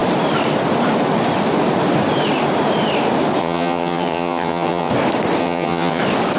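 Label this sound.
dog footsteps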